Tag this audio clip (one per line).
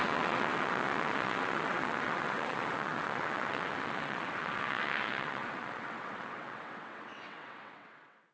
ambience
flagpole